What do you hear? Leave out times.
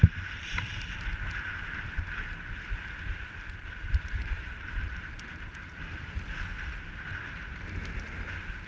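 Skis sliding downhill over snow, a steady scraping hiss, with wind buffeting the microphone.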